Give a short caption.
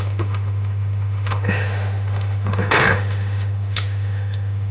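Small plastic clicks and knocks from handling a Cat5e network socket module, its plastic back box and faceplate.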